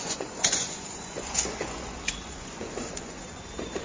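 Scattered light metal clinks of cooking utensils over a steady hiss of street noise, with a low vehicle rumble for a second or two in the middle.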